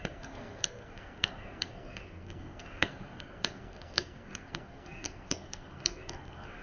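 Aari hook needle punching in and out of fabric stretched taut on an embroidery frame, making faint sharp clicks at irregular spacing, about two a second, as a chain-stitch outline is worked.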